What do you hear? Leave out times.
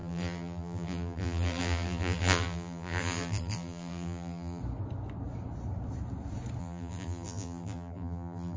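Pliers clicking, clinking and scraping against the metal hub and retaining clip of a furnace inducer motor's fan wheel. A few sharp clicks are scattered through.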